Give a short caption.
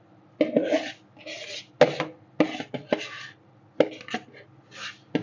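Metal spatulas scraping and tapping on the steel cold plate of a rolled ice cream stall.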